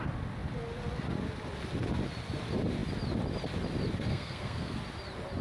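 Wind buffeting a phone microphone in irregular gusts, over the low rumble of a departing jet airliner climbing away. From about halfway there is a faint, repeated high chirping.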